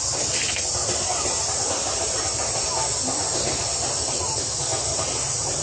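Outdoor forest ambience: a steady high-pitched drone and a low rumble, with faint scattered background murmur and a single sharp click about half a second in.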